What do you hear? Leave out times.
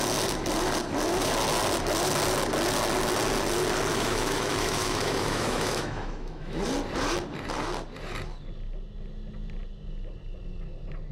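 Supercharged 427 cubic-inch V8 of a Holden Commodore ute held at high, wavering revs through a burnout, mixed with tyre noise.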